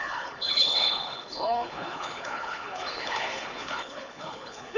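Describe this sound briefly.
A basketball dribbling and bouncing on a gym's hardwood floor, echoing in a large hall.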